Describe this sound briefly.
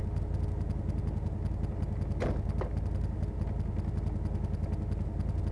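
Side-by-side UTV engine running at a low idle.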